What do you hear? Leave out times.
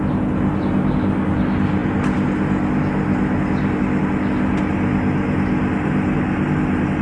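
Aquarium pump humming steadily.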